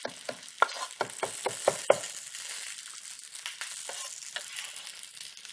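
Chef's knife chopping cilantro on a wooden cutting board: a quick run of about a dozen strokes in the first two seconds, then a few scattered ones. Under it is a steady sizzle of cactus paddles (nopales) frying in a pan.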